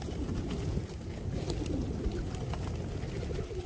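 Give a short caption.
Flock of feral rock pigeons cooing continuously while feeding, with many scattered sharp clicks of beaks pecking seed off the ground.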